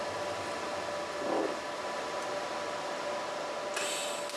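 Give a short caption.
TIG welding stainless steel spoons: a steady hiss with a faint hum, broken by a few short crackles.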